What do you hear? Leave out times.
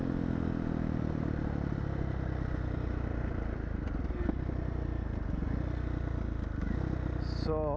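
Husqvarna FE 501's single-cylinder four-stroke engine through an FMF full exhaust system, ridden along. The revs rise and fall again and again as it accelerates and changes gear.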